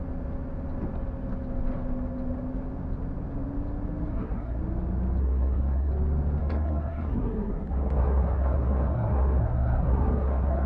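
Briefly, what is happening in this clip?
Scania tour bus's diesel engine heard from inside the driver's cab as the bus accelerates.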